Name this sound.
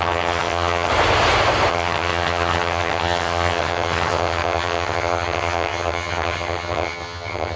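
freight train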